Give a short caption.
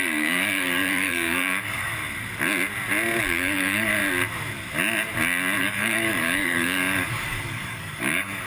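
Motocross bike engine revving hard and falling back again and again as the throttle is opened and closed through the gears, with heavy wind rush on the helmet-mounted microphone.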